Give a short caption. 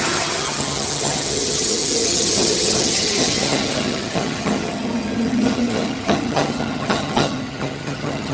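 JR 211 series 5000 electric multiple unit departing a platform.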